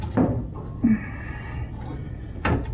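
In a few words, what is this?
fuel tank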